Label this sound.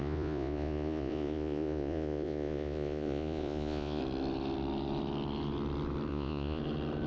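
dirt bike engine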